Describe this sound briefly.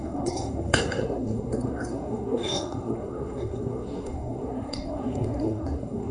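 Forks clinking and scraping on dinner plates while eating.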